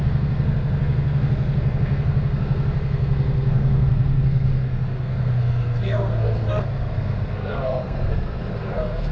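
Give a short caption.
Heavy rotator wrecker's diesel engine droning steadily in the cab while pulling a coach bus in tow.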